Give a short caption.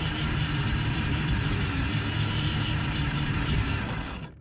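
Gen8 RC crawler's electric motor and gear drive whining steadily as it drives, picked up close by the on-board camera.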